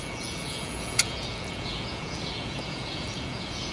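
Steady outdoor background: a low rumble with faint, repeated high chirps, and a single sharp click about a second in.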